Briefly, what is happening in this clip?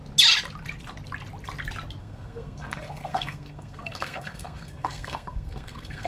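Baby monkeys squealing in short, high-pitched cries, some alone and some in quick runs of four to six, while being washed in a basin of water.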